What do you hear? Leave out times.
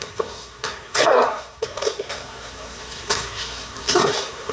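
Chef's knife slicing potatoes and an onion on a wooden cutting board.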